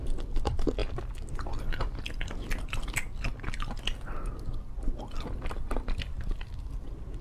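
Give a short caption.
Chewing and biting with crunches, and the cracking of a cooked crustacean's shell as it is pulled apart by hand, in many short crackles and clicks.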